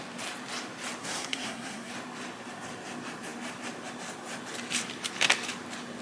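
Pastry brush spreading egg wash over hoagie rolls on a baking pan: faint soft strokes and light ticks, with a few louder clicks about five seconds in.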